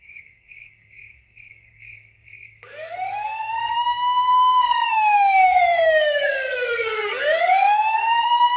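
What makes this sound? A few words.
police siren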